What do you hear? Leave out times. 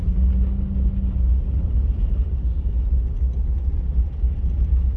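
Off-road vehicle driving over sand dunes, heard from inside the cabin: a steady low engine and drivetrain rumble, with the engine note rising and falling in pitch several times as the revs change.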